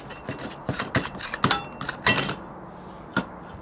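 Klein-Kurve combination pliers' nose being twisted inside the cut end of one-inch steel EMT conduit to ream it: irregular sharp metal-on-metal clicks and scrapes, about six of them.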